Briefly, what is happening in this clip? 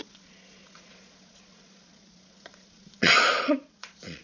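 Rustling and knocking as a phone camera is handled over plastic toys.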